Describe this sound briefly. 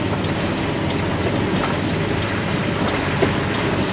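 Western Star semi-truck's diesel engine running steadily at low speed, heard from inside the cab as a continuous low rumble while the truck is slowly manoeuvred.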